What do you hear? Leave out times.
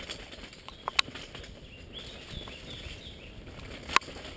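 Enduro mountain bike descending a dirt forest single track.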